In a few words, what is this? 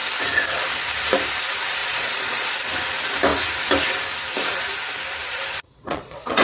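frying pan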